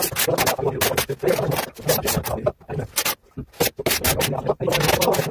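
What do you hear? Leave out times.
Trowel scraping across a ceiling, spreading tile adhesive in a run of rough strokes with short breaks.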